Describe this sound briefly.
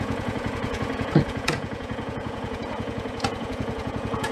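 Bandsaw sawmill's gas engine running steadily.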